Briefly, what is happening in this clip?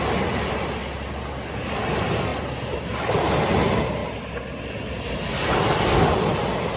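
Small waves breaking on a sandy beach and washing up the shore.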